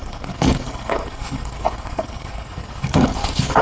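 A folding knife cutting the tape seal on a sealed trading-card box, with handling noise: a sharp click about half a second in and another, louder, about three seconds in, with faint scraping between.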